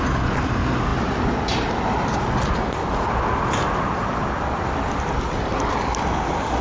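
Honda CR-V creeping forward at walking pace with its engine running: a steady low rumble with a few faint sharp ticks.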